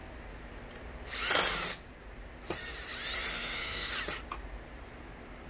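Power drill driving screws back into a vacuum's bottom plate: two runs of the drill motor, a short one about a second in and a longer one about two and a half seconds in, the motor's pitch rising and falling as it speeds up and slows.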